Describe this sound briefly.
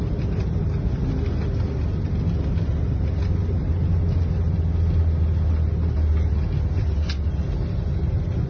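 Cockpit noise of an Airbus A220 rolling out on the runway after landing: a deep, steady rumble from the aircraft running along the runway.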